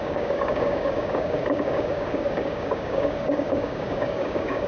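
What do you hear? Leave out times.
Underwater sound picked up by a GoPro in its waterproof housing inside a wire-mesh crawfish trap: a steady faint hum with frequent small, irregular clicks and ticks.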